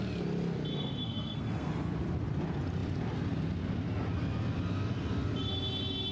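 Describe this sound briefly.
A stream of motorcycles riding past one after another, engines running and revving.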